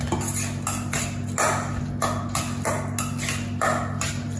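A metal utensil clinking against a stainless steel mixing bowl as grated carrot salad is tossed: about nine short, sharp clinks at uneven intervals.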